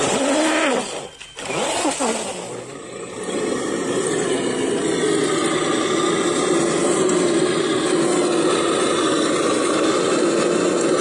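Electric motor and gearbox whine of a radio-controlled scale rock crawler. The pitch rises and falls with the throttle in the first couple of seconds, then holds steady as the crawler climbs rock.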